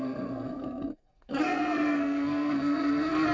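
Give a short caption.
Wild boar calling.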